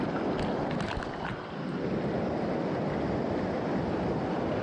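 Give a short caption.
Fast, shallow river current rushing steadily.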